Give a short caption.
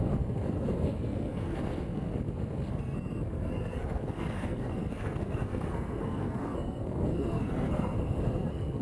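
Strong wind rushing over the microphone in flight under a paraglider.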